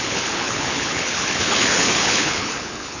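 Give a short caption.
Small ocean surf washing up the sand and foaming at the water's edge.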